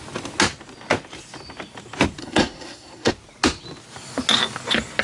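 Plastic interior trim pieces on a Nissan 240SX centre console snapping and clicking as they are pressed into place: about six sharp clicks over a few seconds, followed by fainter handling sounds near the end.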